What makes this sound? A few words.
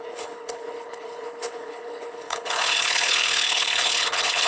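sandpaper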